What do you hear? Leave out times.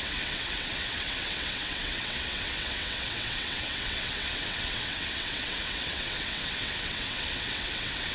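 Steady rush of a fast-flowing mountain stream.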